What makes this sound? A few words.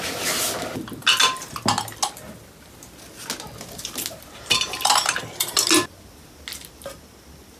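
steel bowls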